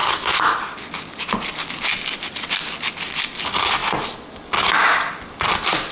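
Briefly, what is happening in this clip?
Chef's knife chopping crisp bell pepper and onion on a wooden cutting board: runs of quick knocks of the blade on the board with crunchy slicing between them, pausing briefly now and then.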